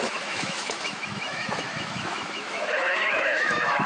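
Osprey calling: a quick run of short, high chirps repeated several times a second through the first half. About three seconds in, a louder jumbled noise takes over.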